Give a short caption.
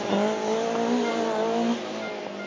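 Two rally cars passing at speed, each engine revving hard with pitch rising and falling through gear changes.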